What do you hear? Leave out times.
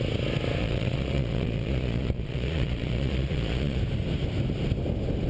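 Riding a motorbike through dense scooter traffic: steady wind rush on the action camera's microphone mixed with engine and road noise.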